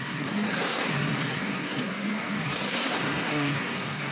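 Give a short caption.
Ford Crown Victoria Police Interceptor's 4.6-litre V8 revved hard several times.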